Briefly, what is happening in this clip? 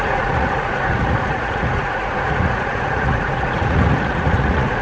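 Wind rushing over the microphone and tyres running on asphalt as a road bike descends at speed, with a steady whine over a buffeting rumble.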